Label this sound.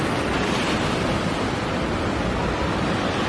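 ocean waves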